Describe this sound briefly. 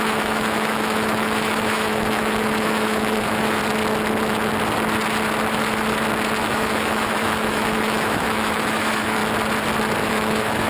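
Electric motor and propeller of a ParkZone T-28 Trojan RC plane in flight, a steady hum under a loud rush of air over the onboard camera's microphone.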